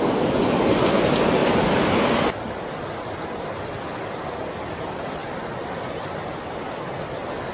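Steady rushing of a fast, shallow river over rapids. About two seconds in it suddenly becomes quieter and duller.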